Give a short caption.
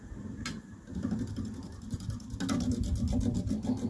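1994 Encon 36-inch ceiling fan's motor humming while its pull-chain switches are clicked several times and the chains rattle.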